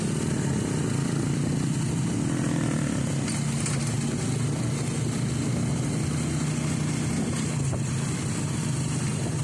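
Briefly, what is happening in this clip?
Steady drone of a vehicle's engine with road noise, heard from inside the moving vehicle.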